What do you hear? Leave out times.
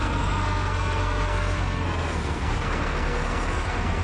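Ursus tractor's diesel engine running steadily while driving, heard from inside the cab as a loud low drone.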